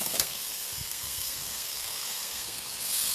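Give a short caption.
Chicken sizzling as it fries in oil in a large metal pan over a wood fire, stirred with a metal spoon.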